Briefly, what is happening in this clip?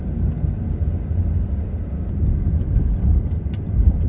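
Steady low rumble of a car being driven through city streets: engine and tyre noise.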